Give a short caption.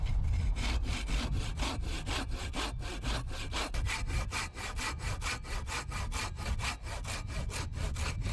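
Hand saw cutting through a small log.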